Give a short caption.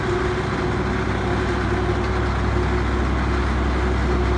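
Caterpillar D7G bulldozer's six-cylinder diesel engine idling steadily.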